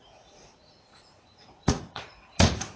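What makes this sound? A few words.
football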